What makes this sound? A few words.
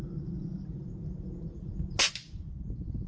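air rifle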